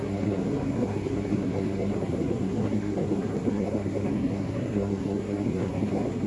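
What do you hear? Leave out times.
Steady low hum and rushing of aquarium equipment in a discus fish room: air pumps driving sponge filters, running continuously without change.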